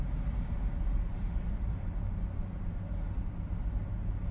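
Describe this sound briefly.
Steady low rumble of a car cruising on a highway: tyre and road noise heard from inside the cabin.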